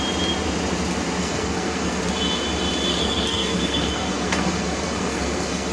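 Steady hum and hiss with a low drone underneath, joined twice by a faint high thin whistle and once by a soft click about three-quarters of the way through.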